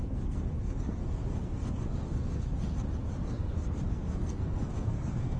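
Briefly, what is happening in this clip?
Traffic going by on a city street, heavily mixed with low wind rumble on a body-worn microphone.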